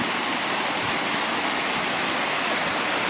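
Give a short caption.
Waterfall pouring over rock ledges: a steady rush of falling water that grows louder a moment in.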